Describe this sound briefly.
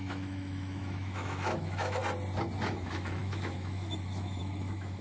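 JCB 380 tracked excavator's diesel engine running steadily under working load.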